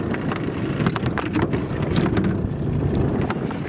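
Wind rumbling on the microphone, with a scatter of short knocks and clatter from gear being handled in a fishing boat.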